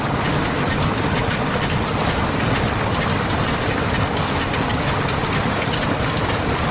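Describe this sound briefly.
Tubewell pump discharge: a heavy stream of water gushing from the outlet pipe and splashing steadily into the brick channel. Underneath it, the old diesel engine that drives the pump keeps running.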